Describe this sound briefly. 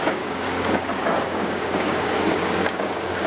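CAT 336E excavator's diesel engine running steadily under load while its demolition attachment crushes concrete, with dense crackling and debris rattling down.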